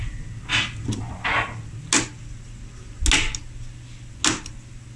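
Four sharp clicks of push-buttons on the test equipment, about a second apart, as the video test patterns are stepped through, with softer handling rustles between them over a low steady hum.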